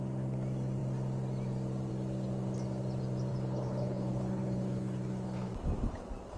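A steady, low mechanical hum that cuts off abruptly about six seconds in, followed by wind buffeting the microphone.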